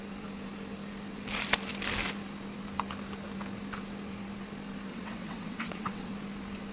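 A short burst of rustling and crinkling about a second in, from something being handled, then a few light clicks, over a steady low hum.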